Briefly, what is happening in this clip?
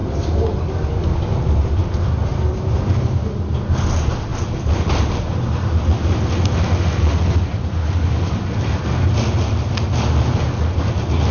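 Inside a KTM-19 tram under way: a steady low running rumble from the wheels and drive, with a few short knocks and rattles scattered through it.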